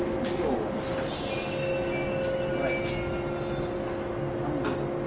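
JR 107-series electric train rolling slowly to a stop at the platform: a steady hum, with faint high brake squeal for a few seconds that dies away, and a couple of light clicks.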